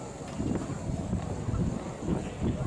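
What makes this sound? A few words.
wind noise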